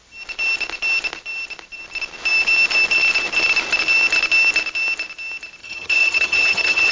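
A faint, steady, high-pitched tone that comes and goes, heard mostly in two stretches of a few seconds each.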